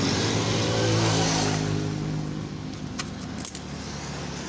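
A plastic mailer package being handled and torn open by hand, with crinkling and a few sharp clicks, over the steady hum of a motor vehicle engine running nearby, loudest about a second in and easing off after about two seconds.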